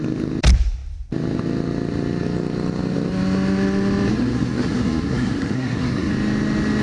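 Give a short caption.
BMW S1000RR motorcycle engine revving and pulling, its pitch climbing in several long sweeps with a steady rush of noise between them.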